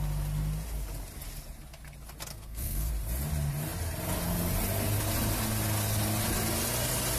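Off-road vehicle's engine heard from inside the cab while driving: it eases off about one and a half seconds in, with a few clicks, then picks up and runs louder under load toward the end.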